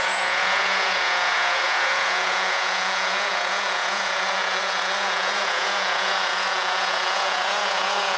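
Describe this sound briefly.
Diesel 4x4 pickup truck pulling a weight-transfer sled at full throttle, its engine running steadily under heavy load with smoke pouring from the stacks.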